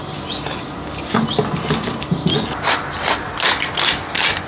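A knife cutting through a roasted rack of meat on a wooden board, then a wooden pepper mill being twisted, giving a crunching grind about two or three times a second for the last few seconds.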